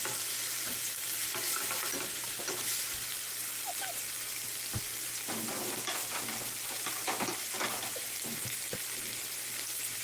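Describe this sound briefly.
Diced chicken, onion and peppers frying in a non-stick wok with a steady sizzle. A wooden spatula scrapes and knocks against the pan now and then, mostly in the first two-thirds.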